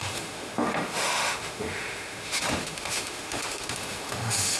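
Wooden spatula pressing and scraping over crisp, pan-fried flatbread pockets in an electric frying pan, giving dry rasping rubs and a few sharp taps. A steady hiss comes up near the end.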